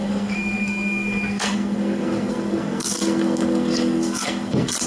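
Close-up eating sounds of crab: meat sucked and slurped from the shells, with scattered clicks of shell and a thump about half a second before the end, over a steady low hum.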